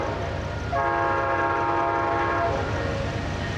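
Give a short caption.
Amtrak Auto Train's diesel locomotive sounding its horn in a series of loud blasts as it comes up and passes, the chord dropping in pitch as it goes by.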